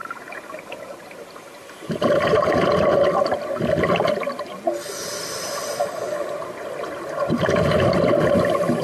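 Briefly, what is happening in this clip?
Scuba diver breathing through a regulator, heard underwater.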